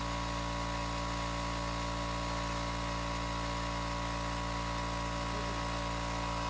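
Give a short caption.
CNC plasma cutter cutting 2 mm stainless steel sheet: a steady hiss over a pitched electrical hum.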